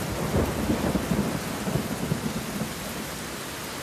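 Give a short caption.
Heavy rain falling steadily.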